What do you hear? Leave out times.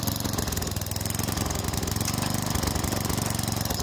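Lawn tractor engine running steadily under load as the tractor pulls brush out with a tow strap.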